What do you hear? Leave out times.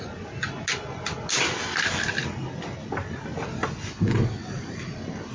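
Scattered clicks and sharper metallic knocks as a gas stove is lit and a heavy, thick-walled kadhai is set and shifted on its burner.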